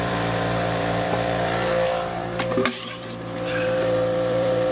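A steady mechanical hum made of several even tones. It breaks off abruptly about three seconds in and picks up again with a higher steady tone on top.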